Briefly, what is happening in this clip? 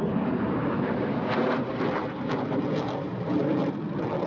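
F-16 Fighting Falcon jet passing overhead.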